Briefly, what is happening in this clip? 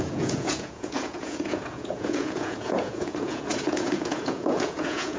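Thin plastic sheet rustling and crinkling as it is rolled into a cone by hand, with a few sharp crackles.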